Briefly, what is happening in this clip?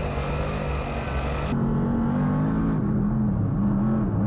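A dirt modified race car's V8 engine running hard at a steady pitch, heard from the car's onboard camera.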